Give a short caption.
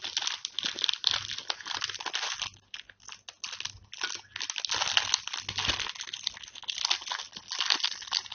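Indian ringneck parrot's beak tugging and tearing at the plastic wrapper of a biscuit packet: irregular crinkling and crackling of plastic, broken by a few short pauses.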